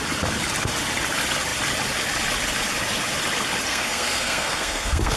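A small rocky woodland stream trickling steadily, with a few soft thumps, the last of them in a short cluster near the end.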